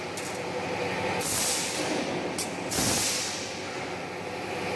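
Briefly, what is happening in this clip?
DIN rail roll forming machine running with a steady mechanical hum.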